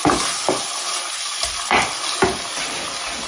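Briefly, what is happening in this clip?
Shaved beef, onions and green peppers frying in a skillet with a soft, steady sizzle.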